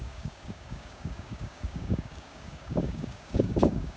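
Wind buffeting the microphone in uneven low gusts, with stronger gusts near the end.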